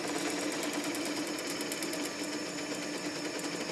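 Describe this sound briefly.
Orcinus (Orca) 3D printer running a 600 mm/s, 35,000 acceleration speed test: its LDO stepper motors on TMC5160 drivers whir and buzz as the print head darts back and forth. The sound is steady.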